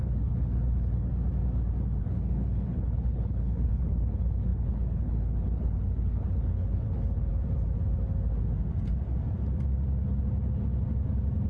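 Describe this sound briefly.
Scania R580 truck's V8 diesel engine and road noise heard inside the cab at motorway cruising speed.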